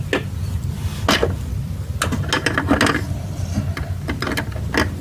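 Small plastic Playmobil figures and toy furniture clicking and tapping as they are handled and set down. The knocks are light and scattered, with the loudest about a second in and a quick run of them a little before four seconds.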